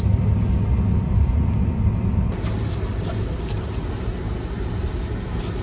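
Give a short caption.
Sleeper-train compartment alarm clock beeping with each button press as the wake-up time is set: short high beeps, singly and in quick runs, over the steady low rumble of the moving train.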